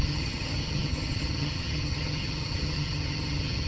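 Steady low rumbling drone, like a running engine, with a constant hum tone over it.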